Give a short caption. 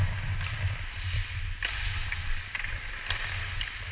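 Ice hockey skates carving and scraping on the ice in repeated hissing swells, with several sharp clacks of sticks and puck.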